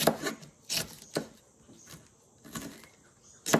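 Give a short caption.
Kitchen knife slicing pimenta de cheiro peppers on a plastic cutting board.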